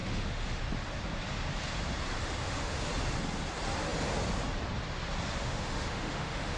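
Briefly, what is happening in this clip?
Autorack freight train rolling past steadily, its cars and wheels giving a continuous rumble on the rails, with wind buffeting the microphone.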